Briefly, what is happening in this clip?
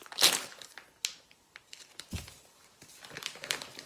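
A bag of dry cake mix crinkling and rustling as it is handled over a mixing bowl, in several short bursts.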